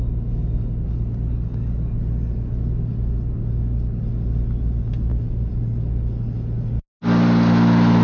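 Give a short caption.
Pickup truck driving, heard as a low engine and road rumble inside the cab.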